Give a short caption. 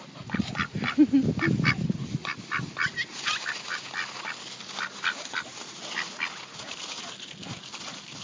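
Pekin ducks quacking in short, repeated calls while they feed.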